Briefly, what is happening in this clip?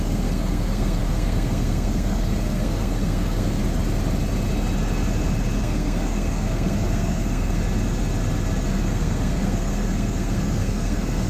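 Helicopter in flight heard from inside the cabin: a loud, steady drone of rotor and engine, with a few faint steady whining tones over it.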